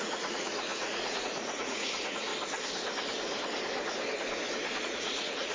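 Steam-hauled train running at speed, heard from an open carriage window: a steady loud rush of wind and wheels on the rails with a fast, even rhythm from the Stanier 8F steam locomotive's exhaust beats.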